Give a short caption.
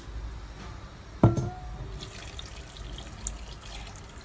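Tomato sauce poured from a bowl onto cooked penne in a clay pot, a soft wet trickle.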